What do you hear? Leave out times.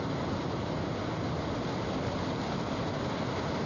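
Surf washing onto the beach with the steady drone of outrigger fishing boats' engines coming in toward shore.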